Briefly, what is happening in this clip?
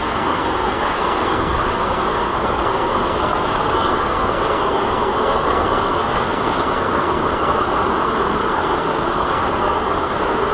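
Alstom MPM76 rubber-tyred metro train running at a steady speed between stations, heard from on board: an even, unbroken rolling and motor noise.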